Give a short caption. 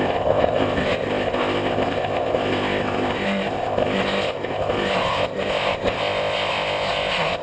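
125cc two-stroke motocross bike engine running hard on a dirt track, its pitch rising and falling again and again as the rider accelerates, shifts and backs off through the corners.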